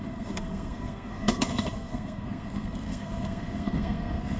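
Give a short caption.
Steady low rumbling noise with a faint electrical hum.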